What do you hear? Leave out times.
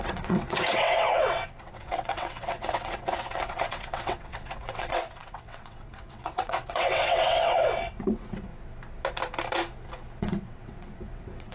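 Hard plastic toy parts (a DX K-Touch 21 and a Decadriver belt buckle) being handled and fitted together: scattered sharp clicks and knocks.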